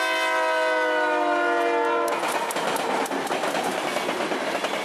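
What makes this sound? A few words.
freight train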